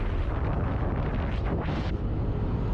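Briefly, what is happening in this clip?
Steady engine and road rumble of a moving vehicle, heard from on board.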